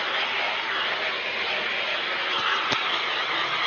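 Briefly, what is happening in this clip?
Steady, loud rushing hiss of a propane shrink-wrap heat gun running.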